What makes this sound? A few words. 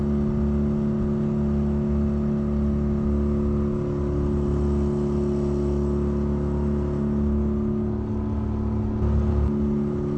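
boat motor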